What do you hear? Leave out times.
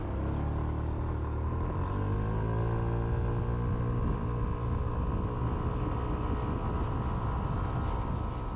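Yamaha Smax 155 scooter's single-cylinder engine pulling away.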